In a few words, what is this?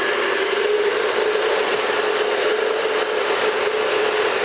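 blender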